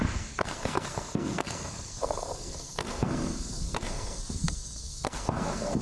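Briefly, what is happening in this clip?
Paintball markers firing irregular sharp shots, single snaps and short strings of two or three, over a steady low rumble.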